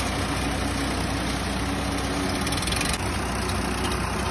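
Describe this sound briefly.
Swaraj 963 FE tractor's diesel engine running steadily at low revs, its pitch shifting a little now and then.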